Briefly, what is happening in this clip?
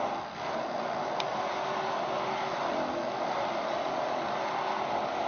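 Steady drone of machinery running at a railcar scrapping yard.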